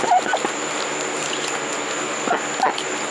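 Short bursts of a person's laughter: a pair about half a second in and another pair near the end.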